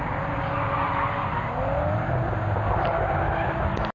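Drift car sliding through a corner with its tyres smoking: engine running hard under the screech of the sliding tyres, the engine note rising about halfway through.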